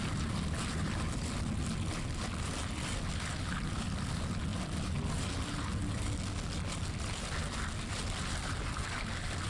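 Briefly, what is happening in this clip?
Wet squelching and sloshing as a hand in a plastic bag kneads raw frog pieces in a sticky marinade in a bowl, with small crackles from the plastic and the wet mix.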